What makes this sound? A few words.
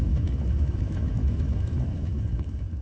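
hammer and anvil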